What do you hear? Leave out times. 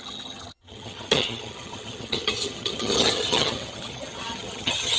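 A spatula stirring and scraping thick vegetable curry in a wok over a steady sizzle as the last of the gravy cooks off.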